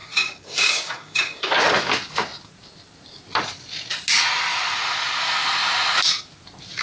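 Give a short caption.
Short, irregular puffs of breath and rustles as the gas sensor is breathed on.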